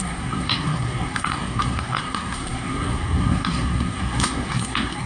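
Silicone push-pop fidget toy's bubbles being pressed, giving short, sharp pops at an irregular pace, about a dozen in all, over a low steady rumble.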